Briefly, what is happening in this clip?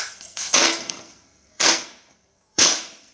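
Cleaver chopping through a boiled whole chicken on a wooden cutting board.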